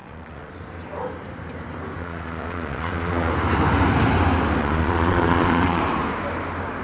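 A motor vehicle passing by on the road, growing louder to a peak in the middle and then fading away.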